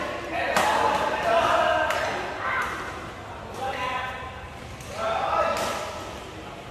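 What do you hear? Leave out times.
Badminton rally.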